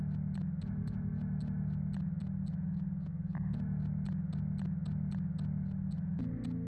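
Background soundtrack of a steady low drone with an even, fast ticking, about four ticks a second. The sound cuts out completely for about half a second right at the start, then resumes.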